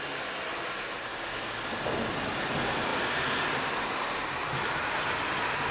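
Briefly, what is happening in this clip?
Thunderstorm rain and wind arriving.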